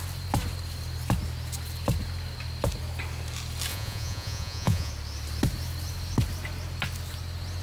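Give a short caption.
Insects trilling in rapid pulses.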